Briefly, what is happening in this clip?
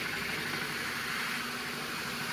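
A cork fishing-rod handle blank spinning on a metal rod under a power tool's motor while sandpaper rubs against it, a steady running and rubbing sound.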